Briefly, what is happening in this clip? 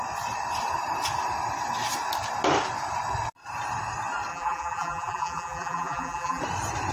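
Kitchen handling sounds around a stainless steel cooking pot.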